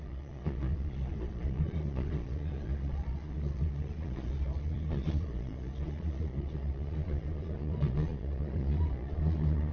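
Electric tram running on its rails: a steady low rumble with a few faint clicks.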